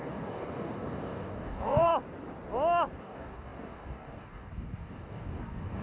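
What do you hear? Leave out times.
Surf breaking and washing over a rocky shore, with wind buffeting the microphone throughout.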